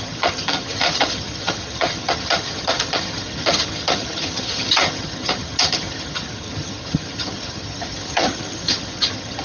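Pet rats moving about in a wire cage: irregular sharp clicks and taps, a few a second, with a few louder knocks about halfway through and again later on.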